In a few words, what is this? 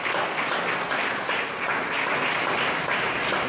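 applause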